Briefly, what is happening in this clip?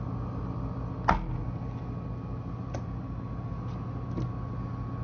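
Steady mechanical hum from a running machine such as a fan.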